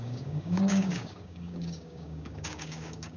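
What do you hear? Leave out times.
Small plastic sewing clips clicking and rattling as they are picked from a container full of clips and snapped onto fabric edges, with light cloth rustling. The taps are scattered and irregular.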